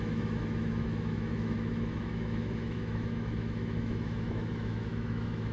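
Single-drum road roller's diesel engine running steadily, a constant low hum that holds its pitch.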